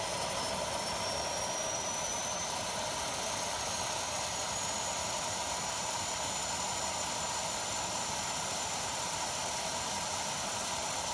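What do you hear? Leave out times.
Homemade turbocharger turbojet running on a test stand: a loud, steady rush with a high turbine whine.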